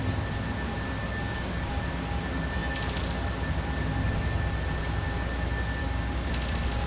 Flying Heritage Museum - Air Show
My house is about 2½ miles from Paine Field, where Paul Allen's Flying Heritage & Combat Armor Museum is headquartered. On weekends during the summer, we are frequently treated(?) to flyovers of some of his vintage WWII fighter planes; sometimes 3 or 4 of them together in formation. They fly circles over us, until they run out of gas and return to the field. They are loud.
Major elements:
* World War Two-era prop airplanes (I missed the little red jet earlier)
* Oystershell windchimes
* Distant leaf blowers
* Birds
* Delivery vans
Washington, United States of America